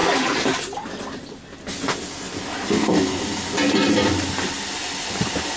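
Water being scooped out of an ice-fishing hole with a small pot and poured: a short splash at first, then a longer rushing pour lasting about four seconds, with a few knocks of the pot.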